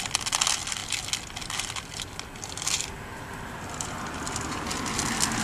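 Dry leaves and bark mulch crackling and crunching under cats' paws close to the microphone, in clusters of quick clicks, with a steady hum of road traffic underneath.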